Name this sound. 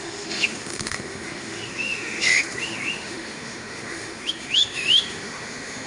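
cockatiel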